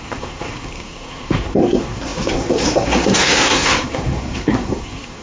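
Ragdoll kittens scampering and wrestling on a fabric sofa: scattered soft thumps and scuffles, the loudest a sharp knock just before two seconds in, with a short burst of scratchy noise a little past three seconds.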